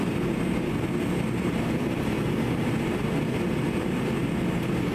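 Scale radio-controlled hydraulic excavator working, a steady mechanical rumble that runs on without a break while its arm swings over to load a dump truck.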